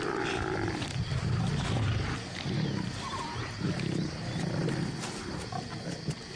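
Lions growling in repeated low bursts while squabbling over a small kill, with too little food for the whole pride; the growls fade toward the end.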